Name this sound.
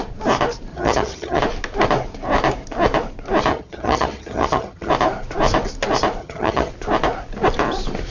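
CPR compressions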